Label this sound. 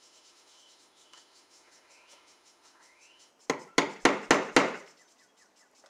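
insects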